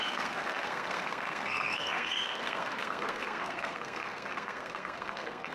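Fight crowd clapping and cheering, with shrill whistles near the start and again about one and a half seconds in; the applause dies down over the last few seconds.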